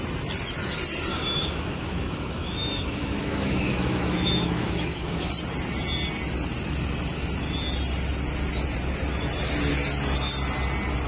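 Road traffic on an elevated highway: cars and motorcycles passing with a steady low rumble and tyre noise, swelling about a third of the way in as motorcycles go by and again towards the end.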